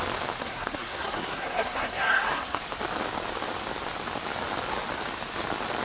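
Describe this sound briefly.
Heavy rain pouring onto a cobbled street and the cars parked on it, a steady, dense hiss.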